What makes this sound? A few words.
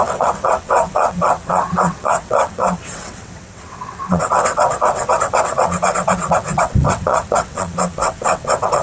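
pastel pencil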